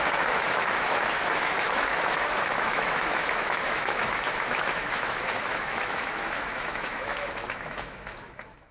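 Crowd applauding, dense clapping with a few voices calling out near the start; the applause dies away near the end.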